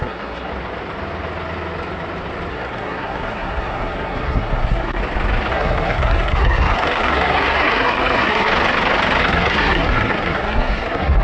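Large truck's engine idling: a steady low rumble with a rushing hiss that grows louder over several seconds and then eases off near the end.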